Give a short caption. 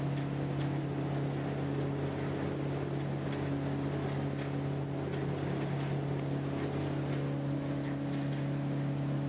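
Ferry boat's engine running steadily at cruising speed, heard from on board as a constant low drone with a wash of water noise.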